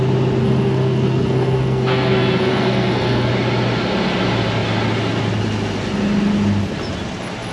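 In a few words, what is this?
diesel engine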